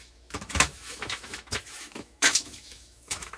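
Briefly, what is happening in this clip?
The plastic housing of a Smith Corona PWP 3 portable word processor being shifted, lifted and turned by hand: irregular knocks and sharp clicks, with several longer rubbing swishes.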